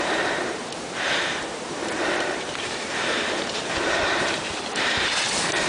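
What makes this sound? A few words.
breathing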